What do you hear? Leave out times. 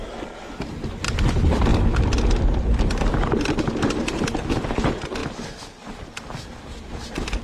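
Mountain bike riding down a rough dirt and rock trail: tyres rolling over the ground with a steady run of rattles and knocks from the bike, in surges of heavier rumble.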